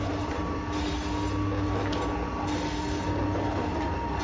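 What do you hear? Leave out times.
Electric meat slicer running with a steady motor hum as smoked beef pastrami is pushed through its blade.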